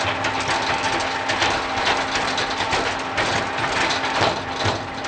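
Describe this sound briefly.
A ride-on miniature train runs along its track with a steady motor hum, and its wheels click and knock over the rails.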